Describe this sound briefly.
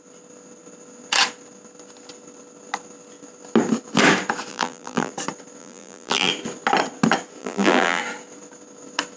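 Canon EOS 650D DSLR body and lens being handled: irregular sharp plastic clicks and short bursts of clatter as the body cap and lens are taken off and the lens is fitted to the mount, over a faint steady tone.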